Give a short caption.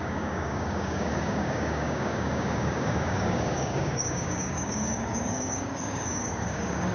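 Steady city road traffic, cars passing continuously.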